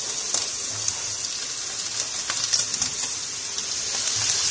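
Oil sizzling steadily in frying pans of sliced sausages and of eggs cooking on fried onions, with scattered small pops.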